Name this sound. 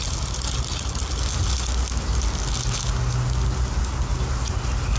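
scissors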